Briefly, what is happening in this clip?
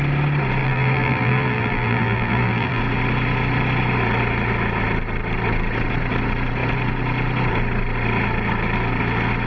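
KTM 450 enduro motorcycle's single-cylinder four-stroke engine running steadily under way on a dirt track.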